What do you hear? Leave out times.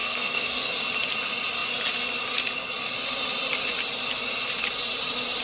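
Dense, steady buzzing of a swarm of locusts, the whir of many wings, with a few faint high steady tones running through it.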